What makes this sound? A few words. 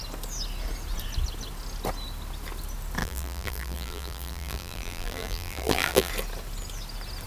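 ATV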